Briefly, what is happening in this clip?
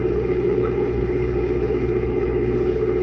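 Sailing catamaran's engine running steadily at constant speed, an even hum that does not change.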